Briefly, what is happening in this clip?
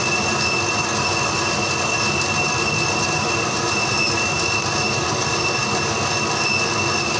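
Laser engraving machine raster-engraving a picture into an MDF sheet, its head sweeping rapidly back and forth. A steady mechanical running noise with a high, unbroken whine.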